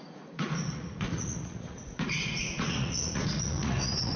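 A basketball dribbled on a hardwood court floor, bouncing about twice a second, with high-pitched squeaks of sneakers on the floor.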